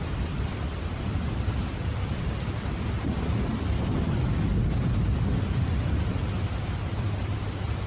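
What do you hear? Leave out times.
Steady rain, with two rolls of thunder.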